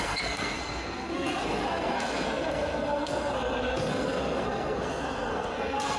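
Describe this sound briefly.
Badminton racket strikes on a shuttlecock.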